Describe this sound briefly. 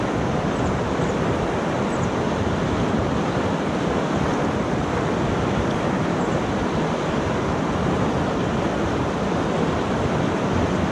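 Clear mountain river rushing steadily over stones and pebbles, a constant, even wash of water.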